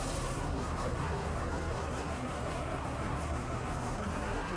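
City transit buses idling at the curb with a steady low hum. A hiss of air fades out about half a second in.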